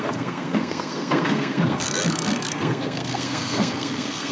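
Fishing reel clicking and whirring as a hooked coho salmon is fought, over the steady hum of the boat's motor.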